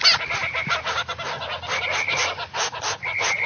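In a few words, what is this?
chicken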